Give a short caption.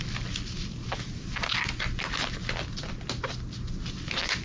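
Blue disposable exam gloves being pulled on.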